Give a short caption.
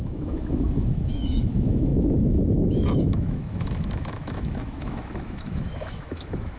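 Wind buffeting the microphone with a steady low rumble, over water slapping against a kayak hull; a few faint high chirps.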